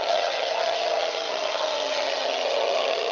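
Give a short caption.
Racing boat's engine running hard, its pitch falling slowly as the boat runs past and away.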